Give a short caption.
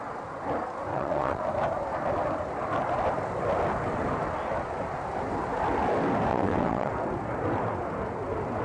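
F-16 fighter jet's single Pratt & Whitney F100 turbofan in display flight, a loud, rough jet rumble that swells and fades as the aircraft manoeuvres.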